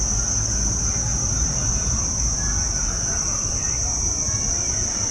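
Continuous high-pitched insect chorus, one steady unbroken note, over a low rumble.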